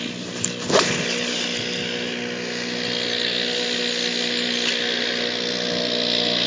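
A golf club strikes the ball with one sharp click about half a second in. A steady engine drone follows, holding a few fixed pitches and shifting slightly in pitch near the end.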